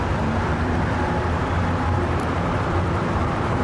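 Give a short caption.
Tri-Rail double-deck commuter train pulling away from the platform.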